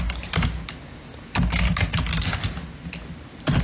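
Typing on a computer keyboard: a run of irregular key clicks, then one louder keystroke near the end, the Enter key submitting the search.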